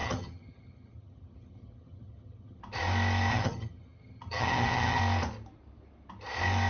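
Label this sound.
sewing machine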